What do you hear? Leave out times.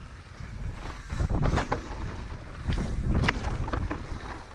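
Wind buffeting the microphone of a camera on a mountain bike descending fast over rough dirt and rock, with tyre rumble and several sharp clacks and rattles from the bike as it hits bumps.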